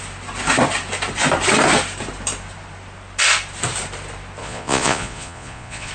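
Cardboard boxes being handled: flaps folded and pressed shut and a box set down on another, a few short scraping rustles and knocks, the loudest about one and a half seconds in. A low steady hum runs underneath.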